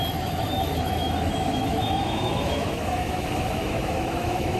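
MTR East Rail Line Hyundai Rotem R-train electric train pulling out of the station, its running gear humming and its traction motors whining with a slowly rising pitch as it gathers speed.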